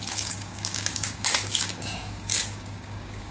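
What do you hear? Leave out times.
Foil wrapper crinkling and tearing as it is peeled off a surprise egg's plastic capsule.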